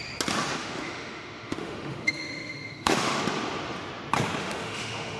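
Badminton rackets striking a shuttlecock in a doubles rally: several sharp hits, the two loudest about three and four and a half seconds in, echoing around a large hall. Short high squeaks of court shoes on the floor come between the hits.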